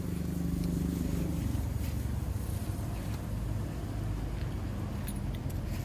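A low, steady engine hum runs throughout, dropping in pitch a little under two seconds in. A few faint clicks sound over it.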